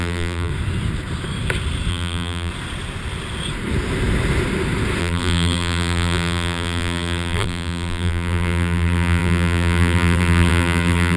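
Wind rushing over the microphone during descent under an open parachute canopy, a steady low buffeting, with a faint click twice.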